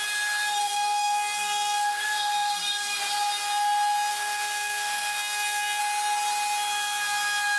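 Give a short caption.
Heiz S-1000/T CNC router's spindle running at high speed with a steady whine.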